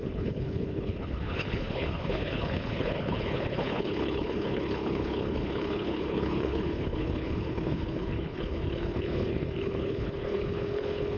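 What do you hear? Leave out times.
Go-kart engine running hard under the driver, its pitch climbing slowly as the kart accelerates down a straight.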